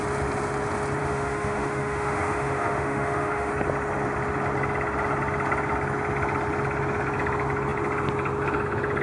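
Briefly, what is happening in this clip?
Truck-mounted water bore drilling rig running steadily: an engine drone with a constant whine. Water and spray blasting out of the rig's discharge pipe add a rushing hiss after the rig has struck water.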